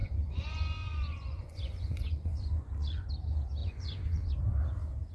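A sheep bleats once, about half a second in: a single call about a second long that falls slightly in pitch. Small birds chirp in the background.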